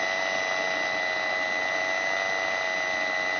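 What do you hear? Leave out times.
Small electric motor of a G scale locomotive bell actuator running steadily, a constant whine with a thin high tone above it, as it swings the model bell back and forth.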